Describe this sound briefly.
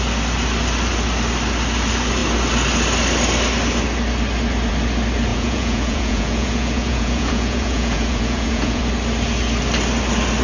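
Hanwha TechM XD20H Swiss-type CNC lathe running a machining cycle, with a steady hum and coolant oil spraying onto the tooling.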